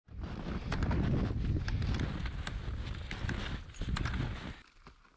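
Skis moving over snow, crunching and scraping, with a heavy rumble of wind on the camera microphone; it starts abruptly a little under half a second in and dies away about a second before the end.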